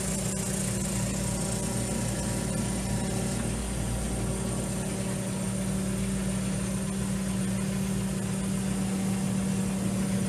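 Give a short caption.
JCB telehandler's diesel engine running steadily at low revs, heard from inside the cab as the machine crawls along under load, towing a caravan.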